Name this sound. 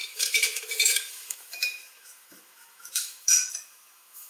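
paintbrush in glass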